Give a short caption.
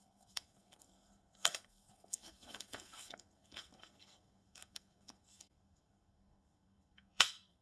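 Gloved hands handling tablet packaging and accessories. A short rustle comes first.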